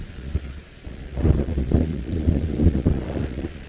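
Wind buffeting the microphone: an uneven low rumble that grows louder about one and a half seconds in.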